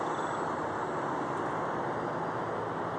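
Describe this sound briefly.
Electric RC plane's BlueWonder 1300Kv brushless motor driving a GWS 8060 propeller, a high whine that glides up and down in pitch as the throttle changes, over a steady rushing noise.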